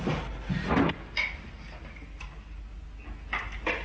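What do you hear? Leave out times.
Knocks and bangs.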